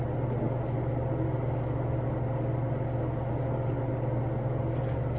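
Steady low hum with an even hiss: unchanging room noise of a running appliance or fan.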